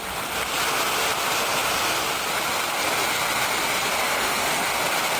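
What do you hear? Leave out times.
Park fountains splashing: a steady rush of falling water.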